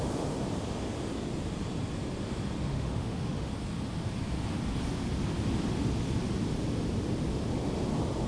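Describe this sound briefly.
Ocean surf breaking and washing up a sandy beach.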